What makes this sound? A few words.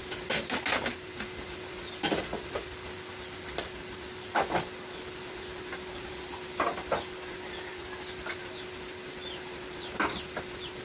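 cans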